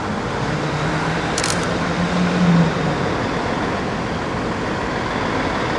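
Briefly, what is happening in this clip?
Heavy tractor-trailer hauling an N700 Shinkansen car by road.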